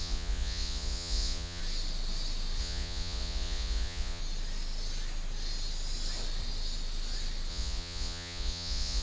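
Insects chirring steadily, the high sound swelling and fading in stretches of a second or so, over a constant low electrical hum.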